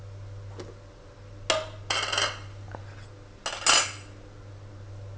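Ceramic crockery clattering as a plate and a small bowl are handled and set down on a kitchen counter: three short knocks about one and a half, two and three and a half seconds in, the last the loudest. A low steady hum runs underneath.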